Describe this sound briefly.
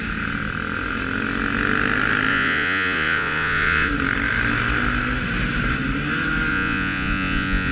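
Motorcycle engine heard from an onboard camera at speed, its pitch rising and falling repeatedly as the rider accelerates out of corners and backs off or shifts gear into them, with wind and road noise rushing on the microphone.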